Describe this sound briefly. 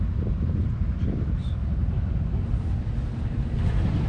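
Big Four 20 tractor's engine running steadily, a continuous low rumble with a fast, even pulse.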